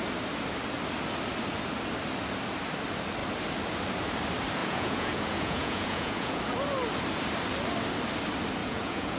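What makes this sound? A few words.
ocean waves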